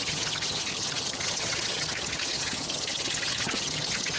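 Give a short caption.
A stream of water falling from overhead and splashing onto the pavement and into a bucket: a steady hiss of spattering water, flecked with many small drop ticks.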